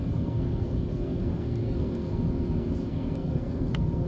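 Steady engine and airflow noise heard inside the passenger cabin of an Airbus A380 in flight: a dense low rumble with a steady hum running through it. A brief click comes about four seconds in.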